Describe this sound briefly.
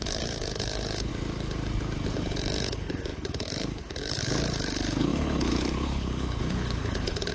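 Dirt bike engine heard close up from the bike itself, revving up and down again and again while riding a rough, twisting woods trail, with knocks and clatter from the bike over the bumps.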